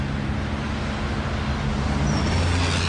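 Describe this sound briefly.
A small hatchback's engine running steadily as the car approaches.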